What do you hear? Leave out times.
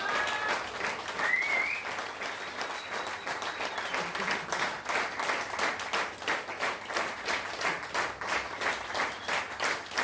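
Audience applause with a few cheers.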